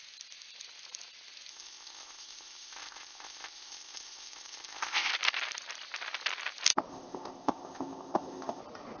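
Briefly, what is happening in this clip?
Knife chopping a green bell pepper on a plastic plate resting on a wooden stump.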